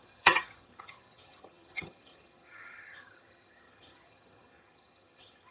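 A crow caws faintly a couple of times, with a sharp knock about half a second in and a few lighter clicks of a metal ladle against the cooking pot.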